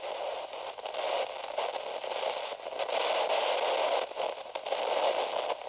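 Steady hiss of radio static, thin like an old radio channel, with faint crackle.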